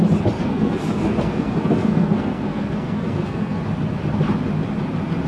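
A train running at speed on straight track, heard from the cab: a steady low rumble with a few faint wheel clicks.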